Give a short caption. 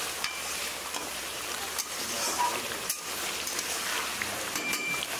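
Hilsa in mustard-paste gravy sizzling steadily in a lidded pan as it cooks down, with scattered sharp pops through it.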